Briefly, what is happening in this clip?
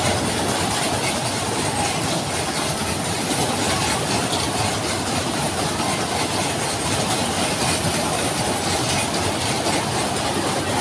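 Fairground ride machinery running: a loud, steady mechanical rumble with a continuous rattling clatter.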